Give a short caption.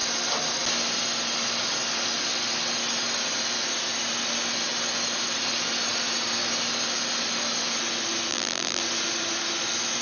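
Makino SNC64-A15 CNC vertical machining center running under power.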